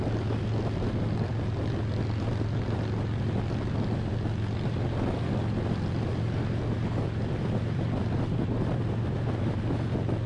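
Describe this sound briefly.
Harley-Davidson Road Glide's V-twin engine running at a steady cruise, with wind rushing over the microphone.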